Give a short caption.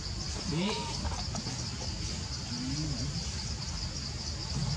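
Macaque giving a few short cries that rise in pitch.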